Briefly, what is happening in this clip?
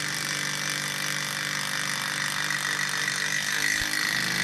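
Bosch GDR 10.8 V-EC brushless cordless impact driver hammering long wood screws into a timber beam.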